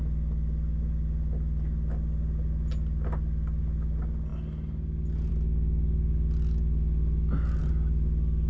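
Steady low mechanical hum, dipping slightly about halfway through and then steady again, with a few faint clicks and taps over it.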